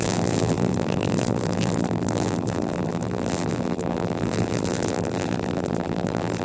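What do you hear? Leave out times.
Steady rumble of wind on the microphone and surf on a beach.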